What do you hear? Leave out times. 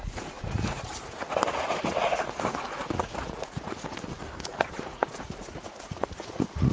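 A horse walking on grass, its hooves landing in soft, scattered thuds with small clicks and rustles as it follows close by.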